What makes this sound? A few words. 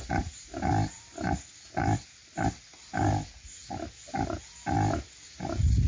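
pig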